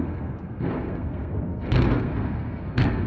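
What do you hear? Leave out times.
Explosive demolition charges detonating in sequence on a coal-fired power plant's boiler structure.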